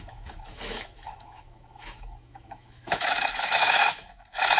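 Manual chain hoist being worked by its hand chain: a few light chain rattles, then from about three seconds in two loud runs of fast ratcheting clatter as the chain is pulled through the hoist.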